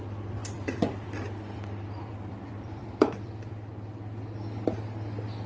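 A few light clicks and taps of a spoon against a plate and containers as flour and salt are spooned out, the sharpest about three seconds in, over a steady low hum.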